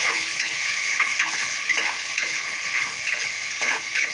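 Chopped tomatoes and onions sizzling in hot oil in a pressure cooker while a utensil stirs them, scraping against the pot every half second or so.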